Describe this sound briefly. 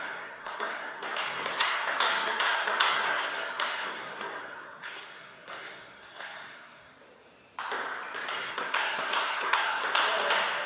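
Table tennis ball being hit back and forth in rallies.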